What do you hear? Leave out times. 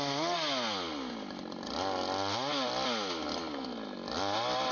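Patriot GS142 two-stroke chainsaw with a new chain in its break-in period, sawing a white acacia log.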